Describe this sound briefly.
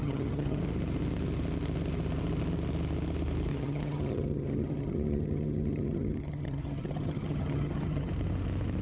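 Junior dragster's single-cylinder engine idling steadily, close to the camera.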